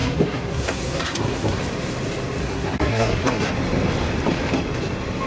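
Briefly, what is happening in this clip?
KiHa 205, an ex-JNR KiHa 20-series diesel railcar, heard from inside while under way: its DMH17 diesel engine runs steadily, with the wheels clacking irregularly over rail joints and points.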